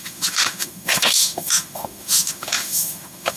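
A sheet of white paper being folded by hand and its creases pressed flat against a board: irregular crisp rustles and taps, several a second.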